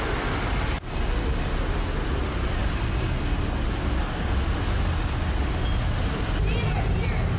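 City street ambience: steady traffic noise with a low rumble. It changes abruptly about half a second in, and faint voices come in near the end.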